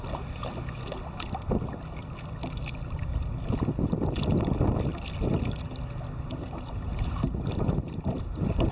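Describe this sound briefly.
Wind buffeting the microphone of a camera mounted on a kayak, a continuous rough rumble, with small waves slapping against the hull.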